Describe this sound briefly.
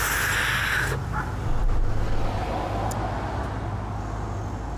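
Liquid sounds.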